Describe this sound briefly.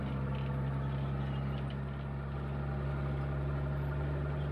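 The engine of a 1928 Lombard auto tractor (log-hauler dump truck) running steadily at low speed.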